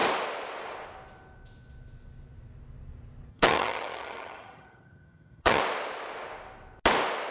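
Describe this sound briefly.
Handgun shots in an indoor shooting range, each a sharp crack with an echoing tail.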